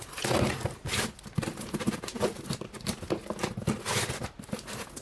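A cardboard box being opened: scissors cutting the packing tape, then tape and cardboard flaps rustling and scraping, with small knocks from the box being handled.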